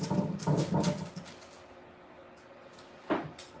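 A plastic stencil being peeled up off wet chalk paste, crackling and clicking for about the first second and a half, then quiet apart from one short click near the end.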